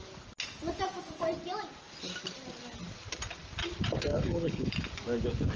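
Indistinct voices of people around a dinner table, with scattered sharp clicks and knocks of tableware. The sound cuts out briefly about half a second in.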